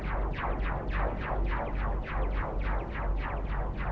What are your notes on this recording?
Playing with a bridge cable, but I was still alone : it was very uneasy to fix the two microphones on the cables. But I still think it's a good place, which require to come back.